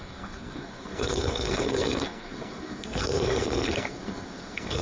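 Water sounds, with three swelling surges of liquid noise about two seconds apart over a steady background hiss.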